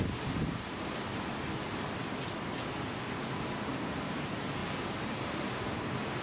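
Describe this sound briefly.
Heavy typhoon rain pouring down in a steady, dense hiss.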